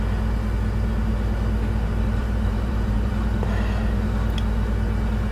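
Steady low rumble with a faint hum, and one faint click about three-quarters of the way through.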